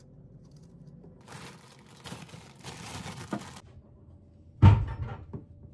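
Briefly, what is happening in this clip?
Kitchen food prep with a knife on a plastic cutting board.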